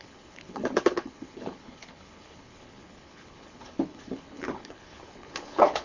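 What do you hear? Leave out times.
Footsteps on a leaf-littered bush track: a run of short, irregular crackles and knocks, some in quick clusters.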